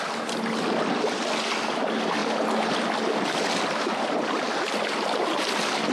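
Kayak paddle blades dipping and pulling through shallow water, with continuous splashing and swishing of water along the hull.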